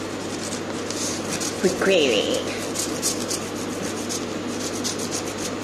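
Wax crayon rubbed across a paper plate in quick repeated strokes: the scratchy sound of colouring in.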